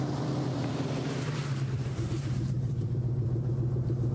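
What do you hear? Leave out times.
1999 Jeep Grand Cherokee WJ driving along a leafy dirt trail and passing close by.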